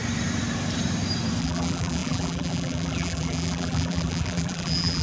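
Steady low outdoor rumble, with a few faint, short high chirps over it.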